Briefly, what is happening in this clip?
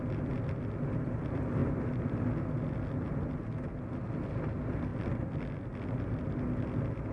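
Car driving, heard from inside the cabin: steady engine and tyre noise with a low drone.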